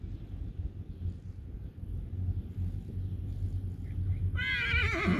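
A horse whinnying once near the end: a high, quavering call that falls steeply in pitch over about a second.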